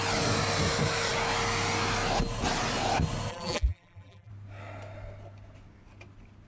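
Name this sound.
vacuum cleaner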